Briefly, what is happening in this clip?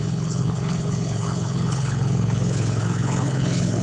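A motor vehicle's engine idles nearby as a steady, even hum.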